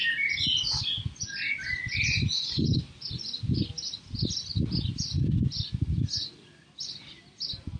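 Small birds chirping in quick, repeated high notes throughout. A few low muffled bursts come between about two and a half and six and a half seconds in.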